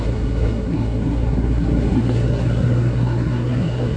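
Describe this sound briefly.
Mercedes-Benz Conecto city bus under way, heard from inside the cabin: the OM 457 hLA straight-six diesel and Voith DIWA automatic transmission drone steadily, with a faint whine gliding above.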